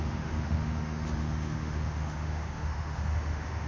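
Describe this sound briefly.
Steady low rumble of distant road traffic, with a couple of faint high ticks.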